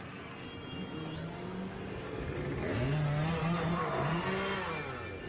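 Chainsaw engine revving, its pitch rising and falling again and again, loudest around the middle.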